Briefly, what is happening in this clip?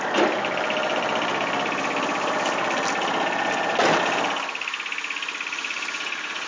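John Deere Gator utility vehicle's engine running.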